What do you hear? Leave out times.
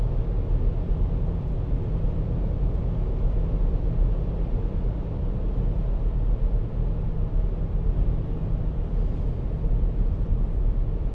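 Steady low rumble of road and engine noise inside a moving car's cabin.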